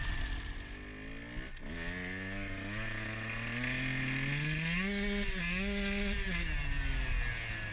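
KTM 125 two-stroke dirt bike engine being ridden. The revs sag at first, then after an abrupt break about one and a half seconds in they climb steadily in pitch, with short dips near the end as the throttle is rolled off and back on, and wind noise from riding.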